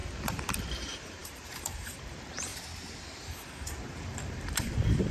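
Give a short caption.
A few sharp, isolated clicks from a baitcasting rod and reel being handled while a lure is worked, over faint outdoor background.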